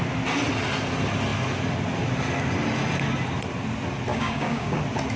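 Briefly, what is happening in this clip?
Steady rumble of background traffic.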